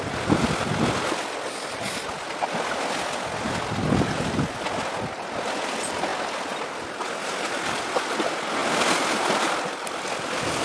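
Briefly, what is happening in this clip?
Sea waves washing in with wind buffeting the microphone, an even rushing noise that swells louder a few times.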